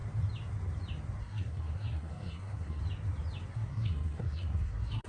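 Repeated short, high chirping calls, each falling in pitch, about two a second, over a low steady hum. The calls stop with an abrupt cut near the end.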